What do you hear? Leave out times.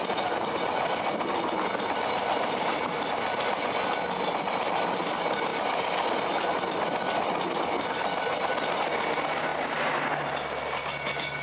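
Passenger train coaches rolling past at close range: a loud rush of wheels on rail with steady high-pitched squealing.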